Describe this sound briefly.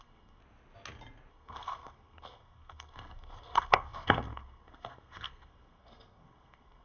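Kitchen knife cutting crusty baguette slices into cubes on a wooden chopping board: irregular crunching, scraping strokes as the blade goes through the crust, with sharp knocks of the blade on the board.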